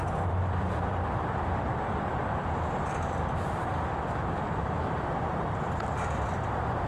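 Steady engine-like running noise from the truck and its crane hoist, with a low hum that drops away about half a second in. A single sharp click comes about five and a half seconds in.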